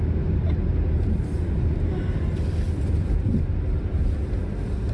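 A Range Rover driving through deep floodwater: its engine runs under a steady low rumble while water rushes and sprays off the wheels, with wind buffeting the microphone.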